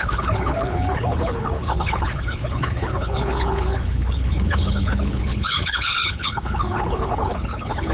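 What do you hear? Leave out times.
Bantam chickens calling.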